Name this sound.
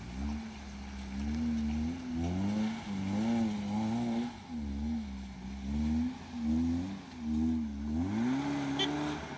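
car engine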